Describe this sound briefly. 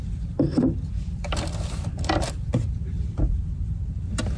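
Food being prepared by hand on a wooden cutting board: scattered clicks, scrapes and knocks from a knife, a fork and packaging as an avocado is cut.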